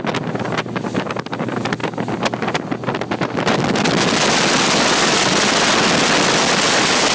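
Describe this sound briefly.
Fast-running bass boat: wind buffets the microphone in gusts over the rush of the hull and its outboard motor.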